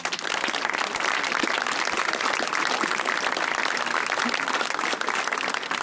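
Audience applauding on the stands, a dense patter of clapping that thins near the end. A drum and bugle corps' final held brass chord cuts off just as the applause begins.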